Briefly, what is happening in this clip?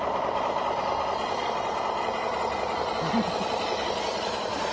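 Electric motors and geared drivetrains of RC scale crawlers whining steadily as they drive through mud, the pitch drifting up and down with the throttle.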